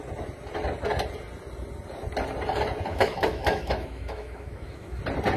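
Excavator-mounted hydraulic breaker hammering rock in three bursts of rapid blows, about four or five a second.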